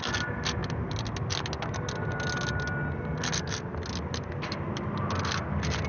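Clear plastic bag crinkling and rustling in a stream of irregular small crackles as hands work it open, over a steady low hum.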